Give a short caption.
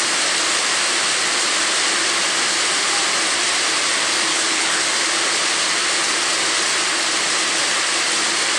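Steady, loud hiss of rain falling on the bus terminal's metal canopy roof and the wet pavement, unbroken throughout, with a faint steady hum underneath.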